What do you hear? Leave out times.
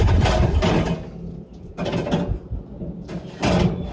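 Metal wire racks of a vertical smoker rattling and scraping on their rails as they are slid out and pushed back in.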